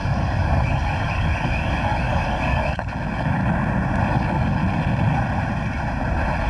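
Continuous low rumbling noise. A fast warbling alarm or siren tone, about five pulses a second, comes in about half a second in and lasts about two seconds.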